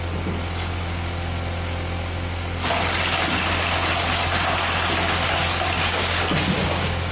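Rustling and crinkling of cloth and crumpled paper as a table-top puppet is handled and moved about, starting suddenly about two and a half seconds in and lasting about four seconds. A steady low hum runs underneath.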